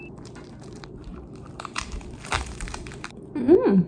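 Plastic film wrapper of an onigiri rice ball being pulled open, crinkling and crackling, loudest about two and a half seconds in. Near the end a short hummed 'mmm'.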